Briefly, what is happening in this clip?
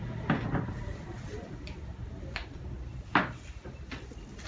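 A handful of sharp taps and clicks.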